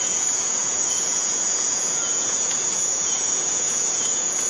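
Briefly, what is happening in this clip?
Steady chorus of insects chirring.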